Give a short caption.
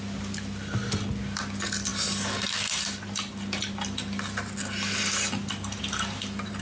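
Close-miked eating of sauced lamb bone marrow: wet, irregular mouth clicks and smacks from chewing, with a few longer sucking slurps, over a steady low hum.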